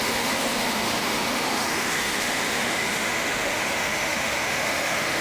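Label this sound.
snowblower engine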